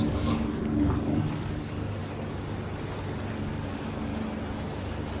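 Sea-Doo personal watercraft's engine running steadily under way, a little louder in the first second or so, with water spray rushing along the hull.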